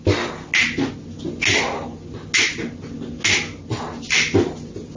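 A run of short, sharp snaps, about one a second, fairly regular, over a quiet room.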